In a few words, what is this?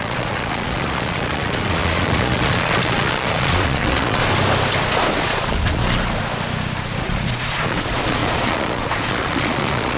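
vehicle engine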